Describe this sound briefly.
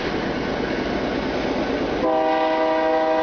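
BNSF freight locomotive's air horn sounding four blasts, long, long, short, long: the standard grade-crossing signal.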